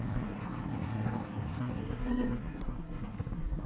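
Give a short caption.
Dirt bike engine running while riding a trail.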